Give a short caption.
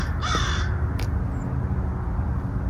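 A bird calling.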